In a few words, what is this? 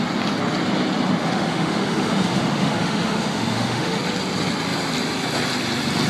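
motorcycle engine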